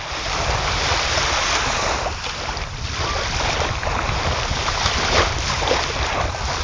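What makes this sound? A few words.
ocean waves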